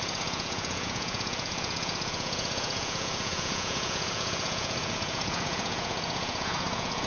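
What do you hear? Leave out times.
A steady low engine drone, like a vehicle idling.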